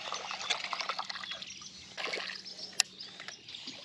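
Water trickling and dripping with light sloshing, a dense patter of small drips. One sharp click comes about three seconds in.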